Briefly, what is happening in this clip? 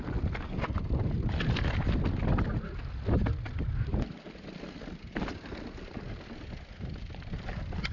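Mountain bike riding over a rough trail: tyres rumbling over dirt and stones, with scattered clicks and knocks from the bike and wind on the microphone.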